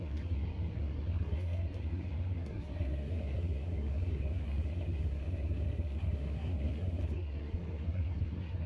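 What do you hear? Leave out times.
A 20-ton excavator's diesel engine running steadily under hydraulic load, driving an excavator-mounted firewood processor through its breaker circuit.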